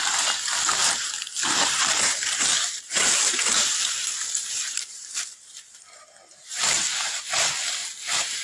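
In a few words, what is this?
animal scuffle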